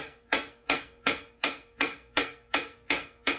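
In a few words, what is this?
mallet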